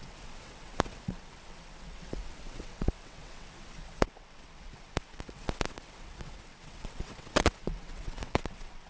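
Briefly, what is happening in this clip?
Wind buffeting the camera microphone as a constant low rumble, with many scattered sharp taps and clicks at irregular intervals.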